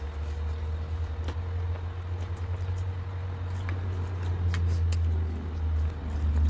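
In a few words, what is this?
rumble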